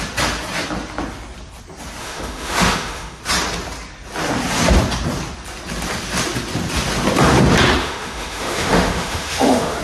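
Foam packing blocks, plastic wrap and cardboard being handled as a 3D printer is unpacked: irregular rustling and rubbing with several bumps, the loudest about seven and a half seconds in.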